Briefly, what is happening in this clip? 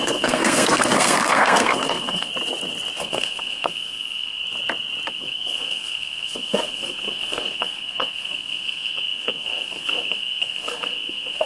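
Windsurf sail's monofilm and Dacron panels crinkling and rustling as they are handled.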